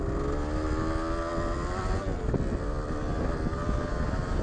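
Kawasaki KDX 125 two-stroke dirt bike engine accelerating hard: its pitch climbs, dips briefly about halfway through, then climbs again. Wind rumbles on the onboard microphone.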